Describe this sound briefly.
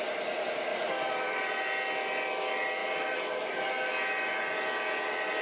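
O scale model train running with a steady mechanical hum.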